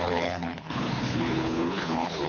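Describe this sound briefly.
Several pit-bike engines racing past, their revs rising and falling as the riders work the throttle and gears. After a change of view, one pit bike is heard from on board, revving hard up and down through the corners.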